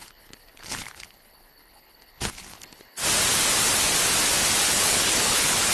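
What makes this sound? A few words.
TV static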